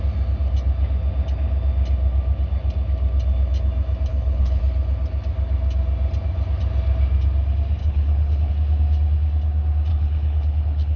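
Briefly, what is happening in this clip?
Two EMD SD40-type diesel locomotives, each a turbocharged 16-cylinder two-stroke, working under load with a deep steady rumble.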